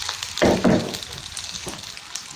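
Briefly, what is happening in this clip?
Chicken seekh kebabs sizzling and crackling as they shallow-fry in hot ghee in a frying pan, while they are turned over.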